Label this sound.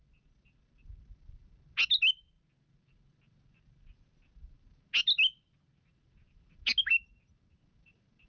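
bulbul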